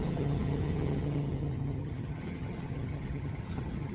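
Kenworth W900 semi truck's diesel engine running steadily under way, a low drone with road noise; the engine note is strongest in the first half and eases slightly about halfway through.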